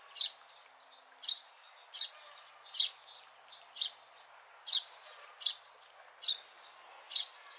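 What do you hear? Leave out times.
Sparrow chirping over and over.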